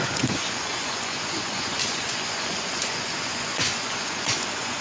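Two sharp wooden cracks about two-thirds of a second apart near the end, the first louder, as a tree branch is struck or broken. A faint forest background with a few small ticks lies beneath.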